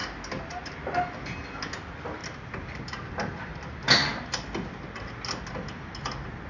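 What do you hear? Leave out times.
Irregular metallic clicks and knocks from hand work on a car's front disc brake while the pads are being changed.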